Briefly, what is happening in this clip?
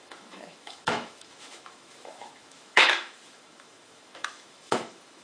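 Irregular sharp clicks and knocks of objects being picked up and set down on a tabletop: about five clear knocks with fainter taps between them.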